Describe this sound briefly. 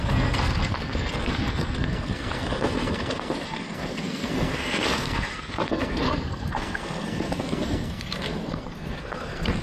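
Wind buffeting the microphone over the rumble of a bike's tyres on a dirt trail, with frequent small clicks and rattles.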